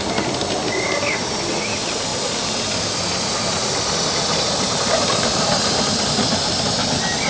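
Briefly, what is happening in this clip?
Live-steam 5-inch gauge model steam locomotives running on ground-level track, with steady steam hissing and wheel noise on the rails.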